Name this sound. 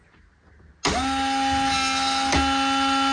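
smart lock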